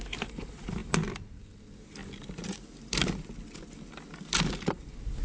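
Hands working inside the open plastic battery box of a home-built electric quad bike: scattered clicks, knocks and rustles of plastic and wiring, with wind rumbling on the microphone at the start and again near the end.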